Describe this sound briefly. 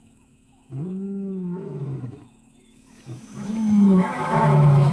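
Lion roaring.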